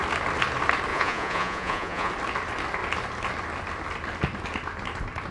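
Crowd applauding, the clapping fading away gradually toward the end.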